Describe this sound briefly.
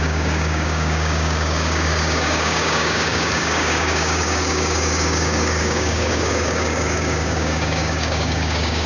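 Caterpillar 305 D CR mini excavator's diesel engine running at a steady speed, a deep even hum.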